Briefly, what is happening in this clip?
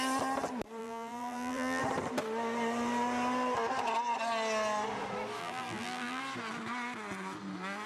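Renault Clio R3 rally cars' naturally aspirated 2.0-litre four-cylinder engines revving hard through repeated gear changes, the pitch climbing and dropping again and again.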